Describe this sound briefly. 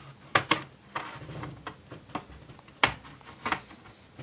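Base panel of an Acer Aspire 5 laptop being prised and lifted off with a plastic pry tool.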